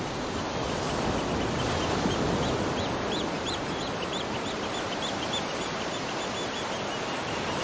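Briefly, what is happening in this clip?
Outdoor nature ambience: a steady rushing noise like wind or surf that swells and eases.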